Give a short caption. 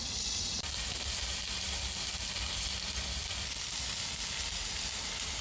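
NY strip steak searing on a Blackstone griddle's steel flat top at about 550 °F, held down by a cast-iron steak press.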